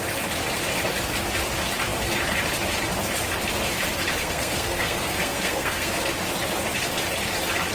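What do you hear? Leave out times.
Steady rain falling on pavement and grass, with scattered sharper drop hits close by.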